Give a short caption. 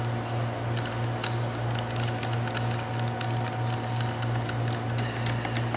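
Scattered light clicks of a hex screwdriver turning screws down into a plastic tool housing, over a steady low hum.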